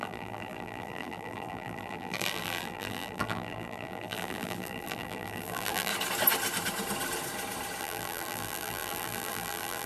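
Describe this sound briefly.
Benchtop drill press motor running steadily while a bi-metal hole saw cuts XLR connector holes in a panel. The cutting noise comes and goes several times over the steady motor hum, with a few sharp clicks.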